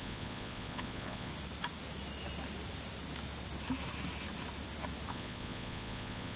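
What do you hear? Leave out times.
Steady high-pitched drone of an insect chorus in the forest, with a few faint ticks and rustles.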